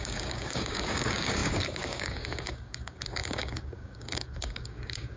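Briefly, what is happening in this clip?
Paper towel rustling softly as it is handled.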